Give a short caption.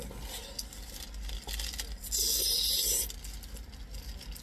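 Eating sounds: chewing and the crinkling of a paper food wrapper.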